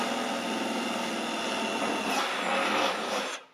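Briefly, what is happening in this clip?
Cordless drill running at speed as it bores rivet holes through thin sheet-metal flashing. It runs in two stretches.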